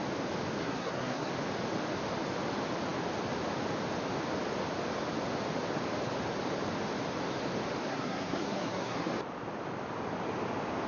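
River water rushing over rocky rapids, a steady, even rush. About nine and a half seconds in it dips slightly and turns a little duller.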